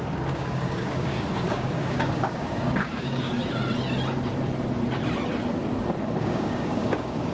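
Steady airliner cabin noise on an Airbus A330-300 parked at the gate: ventilation air rushing with a low hum underneath. A few knocks and clicks come around two and a half seconds in.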